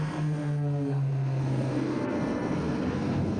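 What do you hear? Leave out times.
Twin piston-engine propeller airplane flying low overhead.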